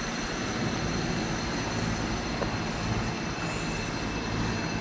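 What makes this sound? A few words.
urban traffic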